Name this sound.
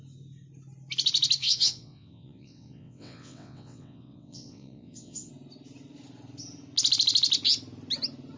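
songbird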